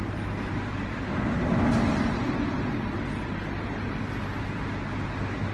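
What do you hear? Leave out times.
Vertical ultrasonic vial washing machine running: a steady mechanical whir over a low hum.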